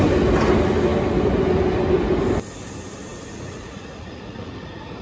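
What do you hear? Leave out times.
Berlin S-Bahn Class 481/482 electric train running alongside the platform, loud with a steady hum over the rolling noise.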